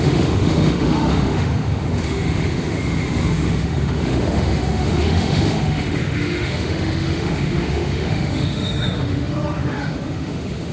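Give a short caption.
Street traffic with a vehicle engine running close by in a steady low rumble, and people talking in the background.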